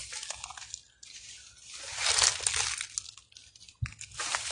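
Footsteps crunching through dry leaf litter and grass, in uneven patches of crackling, with a low thump about four seconds in.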